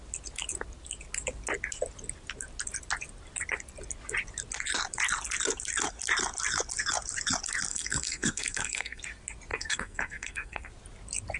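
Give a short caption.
A cat chewing raw meat close to a small microphone.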